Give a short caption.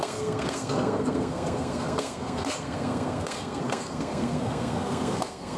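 A train of pear-shaped covered hopper wagons rolling past at close range behind a 401Da diesel shunter, wheels rumbling with irregular clicks and knocks over the rail joints and brief squeals.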